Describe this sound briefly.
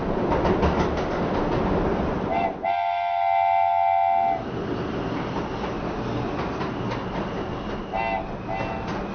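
Train running with a steady rumble and wheel noise.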